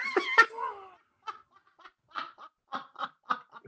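Men laughing hard: a loud burst of laughter, then a string of short, breathy laughs about three a second that die away.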